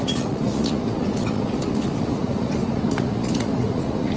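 Light, scattered clicks and clinks of plates and utensils at a meal table, over a steady low room hum.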